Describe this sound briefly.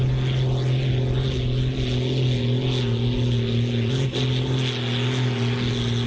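New Holland 8970's six-cylinder diesel running flat out at steady high revs under full load, pulling a weight sled.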